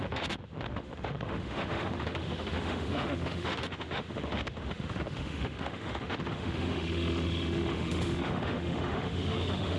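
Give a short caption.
Hino RG bus's diesel engine heard from close behind on the road, mixed with heavy wind buffeting on the microphone.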